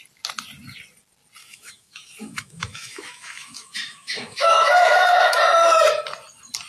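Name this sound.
rooster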